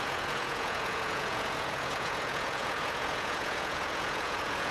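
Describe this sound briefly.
Diesel engines of heavy trucks (flatbed tow trucks, a dump truck and heavy wreckers) running as they drive slowly past one after another.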